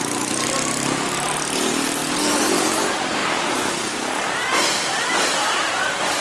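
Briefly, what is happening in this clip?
Busy night-street ambience: motorbikes and a pickup-truck taxi passing close by on the road, with voices of people walking nearby.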